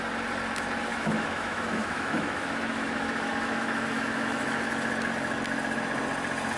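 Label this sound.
tractor engine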